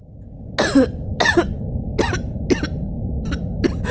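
A young woman's voice giving a series of short, hacking coughs, about six of them, after being grabbed by the throat, over a low steady background rumble.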